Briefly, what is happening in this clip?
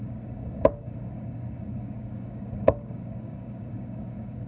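Chef's knife slicing straight down through a chilled puff-pastry palmier log, each cut ending in a sharp knock of the blade on the parchment-covered stone countertop.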